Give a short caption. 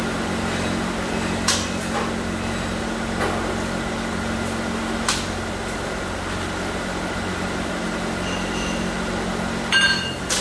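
Steady mechanical hum of running factory machinery, with several constant low tones and a higher whine above them. Occasional light clicks.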